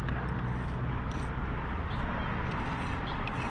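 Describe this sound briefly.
Steady outdoor background noise, like road traffic, with a low engine hum underneath and a few faint knocks.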